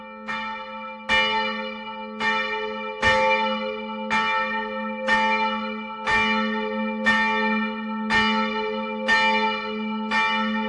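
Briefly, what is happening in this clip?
A single swinging church bell ringing at close range inside the belfry.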